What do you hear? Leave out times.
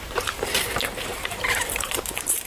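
Close-miked peeling and eating of raw red shrimp: shells cracking and crackling as they are pulled apart by hand, with chewing of the flesh, a steady run of sharp clicks and wet crackles.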